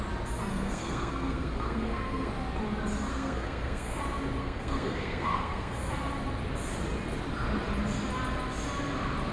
From the station hall, Through the underground road, To the station platform
Chiayi City, West District, 嘉義火車站第二月台